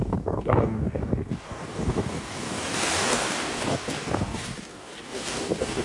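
Shallow seawater splashing around a hand holding a small turbot under the surface to revive it. About two and a half seconds in, a small wave washes in with a hiss that fades away, over wind on the microphone.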